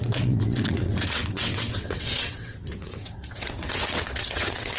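Packaging crinkling and tearing as a wrapped pack of comic books is opened by hand: a string of short rustles and crackles that eases off briefly about halfway, then picks up again.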